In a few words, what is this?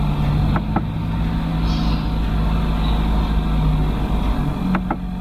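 drone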